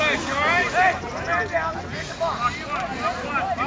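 Several voices calling out and chattering at once across an outdoor sports field, overlapping so no words stand out, over a low rumble of wind on the microphone.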